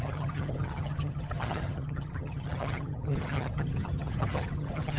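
Water splashing and sloshing around a kayak under way, with wind rumbling on the microphone.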